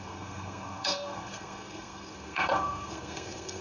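Two sharp metallic clinks, about a second and a half apart, each with a brief ring, as the new rear brake pads and caliper parts are handled at the caliper mounting bracket.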